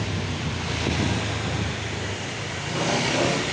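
Street traffic: a motor vehicle's engine running past, swelling louder about three seconds in, with a single sharp click about a second in.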